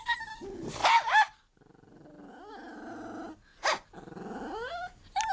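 Miniature fox terrier 'talking': a string of short yips and whiny calls, a longer, lower drawn-out vocalisation in the middle, then rising-pitched calls near the end. It is the dog vocalising to demand food.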